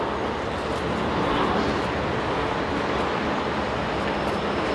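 Airbus A380-841 climbing out at take-off power: its four Rolls-Royce Trent 900 turbofans make a steady, even jet noise.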